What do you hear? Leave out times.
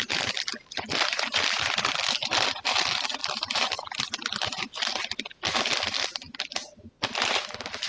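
Crinkly material being rustled and crumpled, crackling in long bursts broken by a few short pauses.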